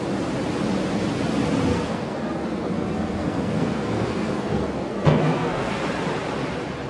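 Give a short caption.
Kubota SVL95-2S compact track loader's diesel engine running as the machine drives and turns on its rubber tracks, with a steady rushing noise.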